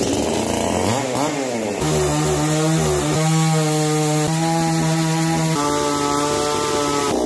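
Gas two-stroke chainsaw run up from its pull-start, revved up and down once, then held at high speed as it cuts through a wooden pole, the engine tone steady with a few small shifts in pitch.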